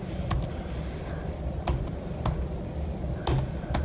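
Computer keyboard keys being pressed one at a time: about half a dozen separate, unevenly spaced clicks of slow typing.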